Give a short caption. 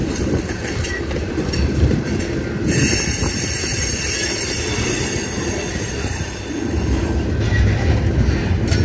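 Freight cars (tank cars and covered hoppers) rolling past close by: a steady rumble of steel wheels on rail with clattering over the rail joints.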